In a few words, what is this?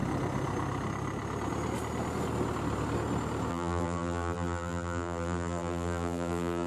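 truck engine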